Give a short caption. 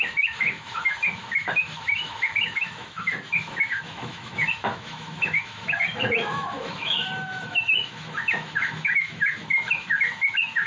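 Young yellow-vented bulbul (trucukan) chirping.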